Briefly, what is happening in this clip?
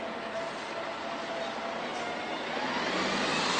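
Street traffic noise.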